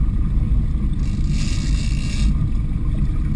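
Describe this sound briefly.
Steady low rumble of the boat's engine running, mixed with wind on the microphone.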